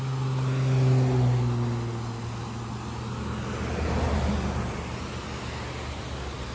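Vehicles passing on the highway. The first goes by about a second in, its engine pitch falling as it passes; a second, lower rumble swells and fades around four seconds in. Beneath both runs the steady rush of the waterfall.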